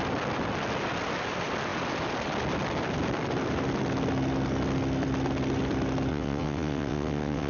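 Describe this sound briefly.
Light aircraft's propeller engine running steadily in cruising flight, heard from inside the cabin under heavy wind noise from the open door and window.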